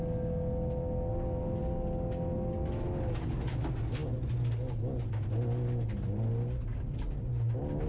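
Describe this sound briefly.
Rally car's engine at high revs heard from inside the cabin, its pitch holding steady for long stretches and changing abruptly at shifts and lifts.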